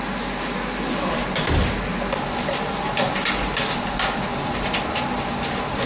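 A door thumps shut about one and a half seconds in, followed by scattered light clicks and knocks as gear is handled, over a quiet background.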